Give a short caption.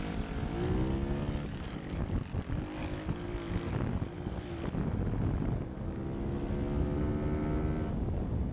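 Pit bike's small single-cylinder engine under way, its pitch climbing and dropping again and again as the rider opens and closes the throttle, with wind rush over the helmet camera.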